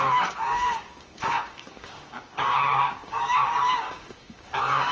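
Domestic geese honking: a run of loud, repeated honks in short bursts with brief pauses between them.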